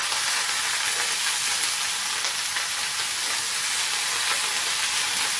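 Fennel slices sizzling in olive oil on a hot ridged grill pan: a steady frying hiss with a few faint ticks.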